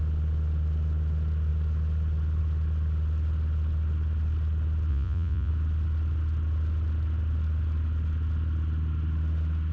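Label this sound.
aircraft engine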